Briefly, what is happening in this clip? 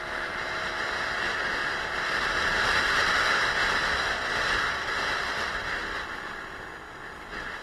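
Suzuki Let's 4 moped's small four-stroke engine running under way, rising in pitch as it picks up speed.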